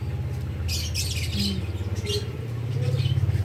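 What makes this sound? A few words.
bird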